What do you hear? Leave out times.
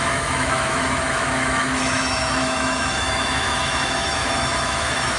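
CNC wood lathe's vertical router spindle running steadily at high speed as it mills a curved profile into a clamped wooden blank, giving several steady whining tones over a continuous rush of cutting noise.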